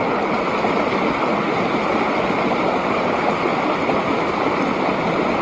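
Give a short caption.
Shallow snowmelt creek rippling steadily over rocks, a continuous even rush of water.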